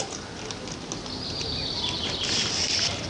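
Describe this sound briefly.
Rustling and scuffing as a wet, paper-skinned model coracle is handled and carried.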